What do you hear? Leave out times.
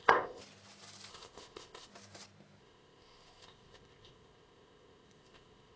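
Hand-handling sounds of a steel knife blade on a stone worktop: scattered clicks and rustling.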